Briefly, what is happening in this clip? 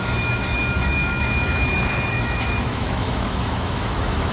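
Railroad grade-crossing bell ringing steadily over the low rumble of the train that has just passed.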